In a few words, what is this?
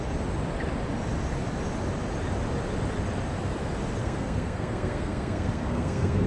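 traffic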